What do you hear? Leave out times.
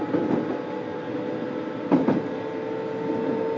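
JR Kyushu 813-100 series electric train heard from inside its motor car.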